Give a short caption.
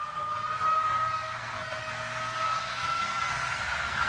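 M270 MLRS tracked rocket launcher driving: a high whine over a low rumble, rising slowly in pitch and getting louder as it approaches.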